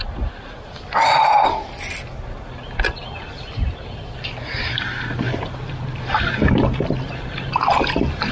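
A hooked bass splashing at the surface beside a plastic kayak as it is brought in and landed, with a louder burst of splashing about a second in, then scattered knocks and clicks of handling against the hull.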